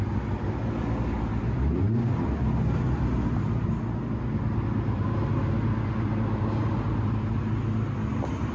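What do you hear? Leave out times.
Triumph Scrambler 900's parallel-twin engine idling steadily, with two short throttle blips.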